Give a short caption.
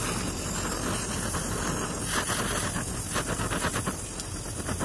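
Gas welding torch flame hissing steadily as filler rod is melted onto a gear's worn teeth, with constant fine crackling from the sparks.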